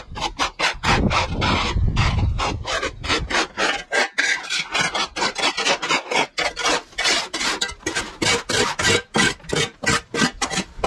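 Quick, repeated scraping strokes, several a second, of a plastic leaf rake and a flat shovel dragged across concrete and dirt to gather cut grass and moss.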